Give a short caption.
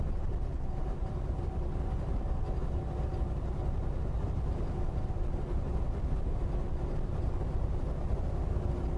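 Semi truck cruising at highway speed, heard from inside the cab: a steady low engine drone and road noise with a constant hum.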